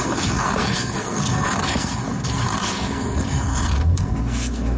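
Nib of a Parker 50 Falcon fountain pen scratching across paper as it draws a run of loops, a soft scratch rising and falling with each loop, the scratching fading near the end.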